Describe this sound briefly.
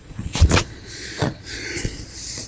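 Scattered small clicks and ticks with light scraping from hands working inside an opened laptop, handling its internal parts and connectors.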